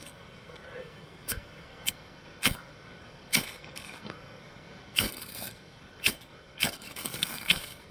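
Ferrocerium rod (fire steel) scraped with a flat steel striker to throw sparks into tinder: about a dozen short, sharp rasping strikes at uneven intervals roughly a second apart, with a quick cluster of strikes near the end.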